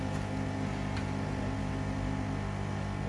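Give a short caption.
Handheld desoldering tool running with a steady mechanical hum as its nozzle works the solder joints on a power supply circuit board.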